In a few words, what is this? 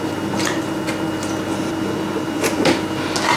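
circuit breaker lock-off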